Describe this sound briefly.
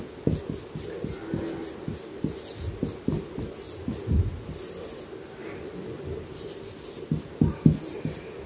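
Whiteboard marker writing on a whiteboard: faint, irregular strokes and taps with short squeaks as each letter is drawn.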